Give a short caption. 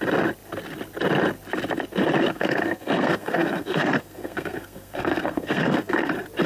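Wooden bow lathe at work.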